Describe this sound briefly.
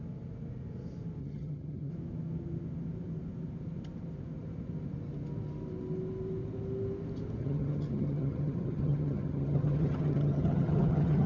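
Rolls-Royce Trent XWB engines of an Airbus A350-900, heard from inside the cabin, whining with a rising pitch as they spool up for takeoff.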